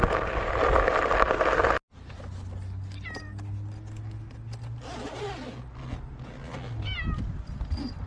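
A cat meowing twice from inside a soft pet carrier, once about a second after a cut and again about four seconds later, over a low steady hum. Before that comes about two seconds of loud rushing noise that stops abruptly.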